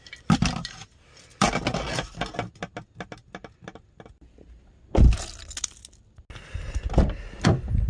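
Plastic gold pan, scoop and snuffer bottle being handled and set down on a car seat: a run of light clicks, knocks and clatters, with one heavy thump about five seconds in, then rustling.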